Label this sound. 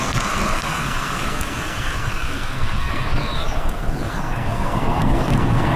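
airplane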